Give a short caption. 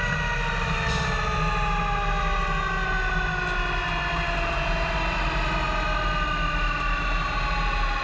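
Supercharged Pro Mod drag car heard from inside its cockpit, with a steady low engine rumble and a whine that falls slowly in pitch throughout as the car slows.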